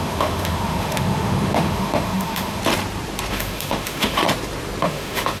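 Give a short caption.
Cockatiels picking at a cardboard cereal box and its shredded paper stuffing with their beaks.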